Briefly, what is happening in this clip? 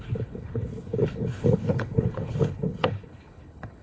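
Long, thin wooden rolling pin rolling dough into thin sheets on a wooden board, giving light knocks and clatters as it is pushed back and forth.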